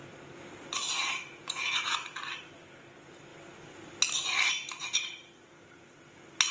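Steel spoon scraping and stirring in a steel bowl and against a stone mortar, in a few short scraping bursts, with one sharp clink near the end.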